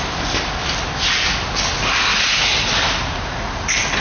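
Rope of a 3:1 mechanical advantage haul system pulled hand over hand through gloved hands and a pulley. Two swishes of running rope, the second longer and louder, then a brief sharp sound near the end.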